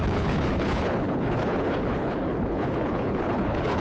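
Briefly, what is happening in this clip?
Electric Compass 6HV RC helicopter in fast flight, its rotor and motor giving a steady loud rush that is heavily mixed with wind buffeting on the microphone.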